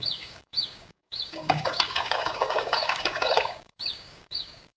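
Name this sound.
bird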